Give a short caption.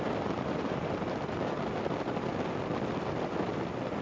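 Paramotor engine running steadily in flight, with wind rushing over the microphone.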